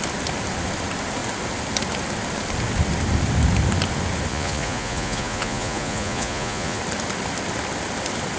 Montagnole, France - Storm
Recording of a small storm, with recorder placed in the very small hole of the entrance. We heard some deaf sounds, perhaps four or five, and thought : wow, it's seriously collapsing now somewhere in the underground mine. But, it was only thunder sounds reverberating in the tunnels. Just after the recording, a dam broke and an entiere river collapsed into the underground mine. It was terrific ! That's why on the spelunking map we had, there's a lake mentioned. No mystery, it's arriving each storm.